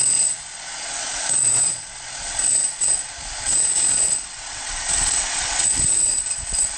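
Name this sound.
rotary hammer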